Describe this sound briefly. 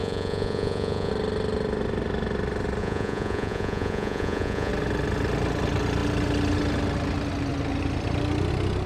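Vintage diesel tractors driving past one after another.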